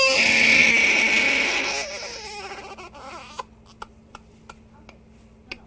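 A baby crying: one long cry that starts suddenly and trails off over about three seconds, followed by a few faint clicks.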